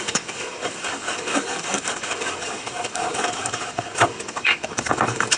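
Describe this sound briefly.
Handling noises on a workbench: scattered light clicks and knocks of small cans and bottles being picked up and set down, with a paper towel rustling in between.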